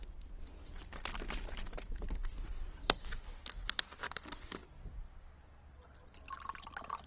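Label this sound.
pouring juice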